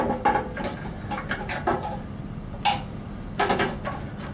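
Irregular small metallic clicks and taps of a screwdriver working against screws and the metal chassis inside a resin 3D printer as the motherboard screws are loosened.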